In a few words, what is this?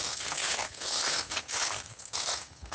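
footsteps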